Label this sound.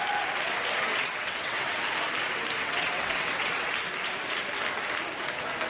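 audience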